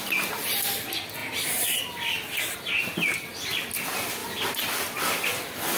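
A series of short, high-pitched chirps from a small animal, each falling in pitch and repeating about every half second, with a few sharp clicks between them.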